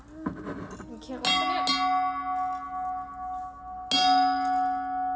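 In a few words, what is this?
mixing bowl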